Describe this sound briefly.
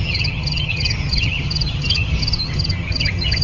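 Nature ambience of many birds chirping and calling in short, quick notes over a low steady rumble.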